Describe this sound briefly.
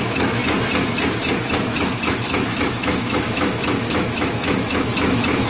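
Radial-wire spot welding machine for electric fan guards running.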